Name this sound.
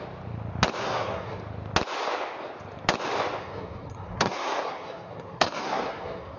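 pistol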